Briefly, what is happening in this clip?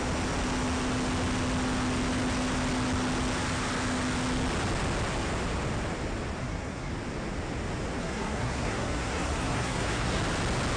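Air rushing over the onboard camera of a Valenta Volcano R/C electric sailplane in flight.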